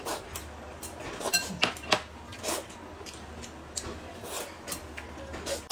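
Close-up eating sounds: noodles slurped from a porcelain bowl, with chopsticks clicking and clinking against the bowl in short, irregular sounds and a few sharper clinks about one and a half seconds in.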